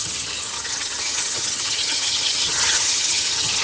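Salmon fillets sizzling in butter and oil in a cast-iron skillet, a steady hiss that gets louder about three seconds in as a fillet is turned over.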